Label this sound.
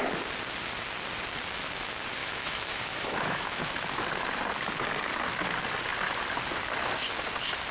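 gunshot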